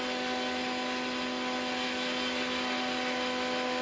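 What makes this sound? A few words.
woodworking machine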